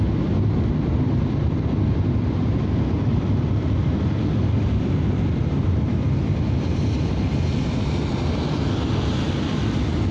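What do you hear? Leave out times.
Steady low rumble of a car driving on a rain-soaked road, heard from inside the cabin, with tyre hiss from the wet surface.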